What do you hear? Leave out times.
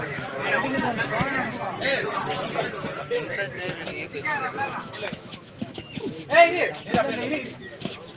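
Men's voices on a kabaddi court: players and spectators calling out in short, repeated shouts during a raid.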